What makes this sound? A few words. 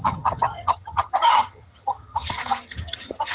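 chicken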